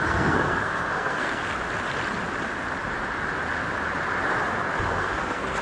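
A steady rushing noise with no distinct tones, strongest in the upper-middle range.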